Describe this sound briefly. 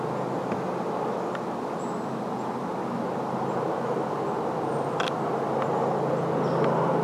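Steady low drone of a distant engine, swelling and fading, under outdoor ambience.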